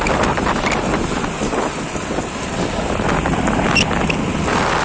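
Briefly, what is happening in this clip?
Steady rush of wind buffeting the microphone of a camera riding along with a pack of mountain bikes at speed.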